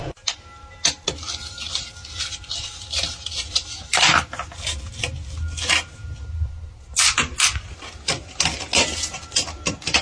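Scattered sharp clicks and knocks of a hand tool working at a plastic toilet extension flange. The loudest knock comes about three and a half seconds in, with a cluster of knocks in the last few seconds.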